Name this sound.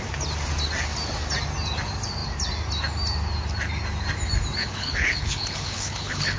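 duck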